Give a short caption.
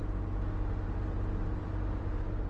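Leyland Leopard bus's Leyland 680 11.1-litre diesel engine running steadily.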